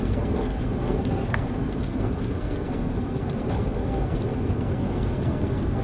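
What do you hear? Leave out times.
Steady road and engine noise inside a car cabin as the car drives over a snow-covered road.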